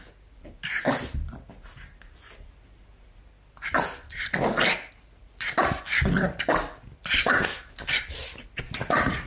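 French Bulldog puppy yapping and growling in rough play at a larger dog, in short bursts: a few early on, a quiet spell, then a dense run through the second half.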